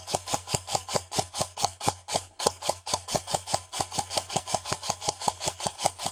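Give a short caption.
Airsoft electric gun firing a long full-auto burst: sharp shots in a fast, even rhythm over a low motor hum. It stops briefly.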